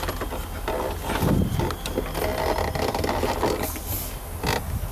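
Scattered clicks, knocks and rattles of a car's dashboard heater control panel being handled and worked loose by hand.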